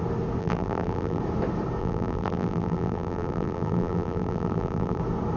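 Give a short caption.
Film projector running.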